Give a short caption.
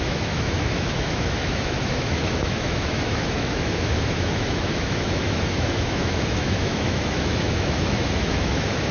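Mountain stream rushing steadily, an even hiss of running water without a break.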